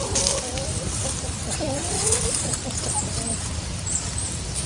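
Barred Plymouth Rock chickens clucking softly, with faint short murmuring calls, mostly in the first few seconds.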